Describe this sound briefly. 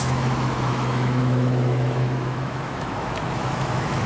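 Road traffic.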